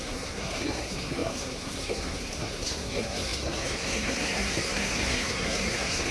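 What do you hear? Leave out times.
Indistinct background voices over a steady, noisy hubbub.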